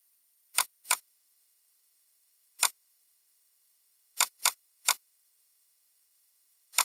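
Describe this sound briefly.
Computer mouse clicks while drafting a floor plan in AutoCAD: about ten short, sharp clicks on near silence, some single and some in quick pairs.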